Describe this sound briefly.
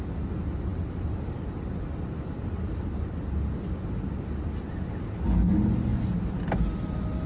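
Car idling, a steady low hum heard inside the cabin.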